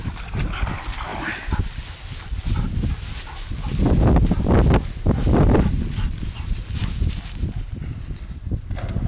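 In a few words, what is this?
dog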